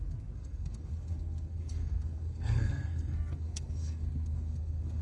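Car on the move: a steady low engine and road rumble, with a brief higher-pitched sound about three seconds in.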